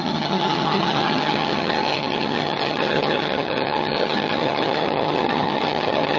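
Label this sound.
steam train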